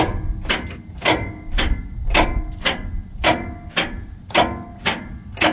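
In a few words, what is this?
starter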